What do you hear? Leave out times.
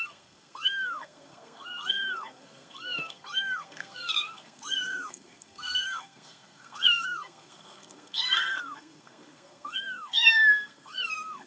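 Young long-haired kittens mewing over and over.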